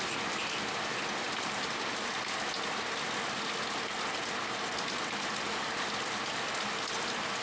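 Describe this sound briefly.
Steady rain falling.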